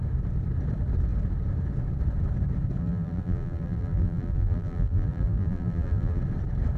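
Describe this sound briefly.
Car cruising at highway speed: a steady drone of engine and tyre noise with a low hum that swells slightly now and then.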